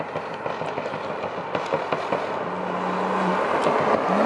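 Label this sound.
car exhaust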